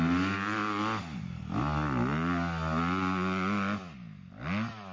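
Off-road vehicle engine revving under throttle. The pitch drops and climbs back twice as the throttle is chopped and reopened. About four seconds in it falls away quieter, and near the end there is one short rev up and down.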